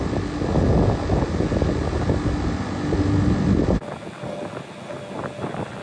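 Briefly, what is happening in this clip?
Outdoor axial fans of a Temperzone OPA 550 rooftop package unit running and speeding up as their 0–10 V control signal climbs in heating mode.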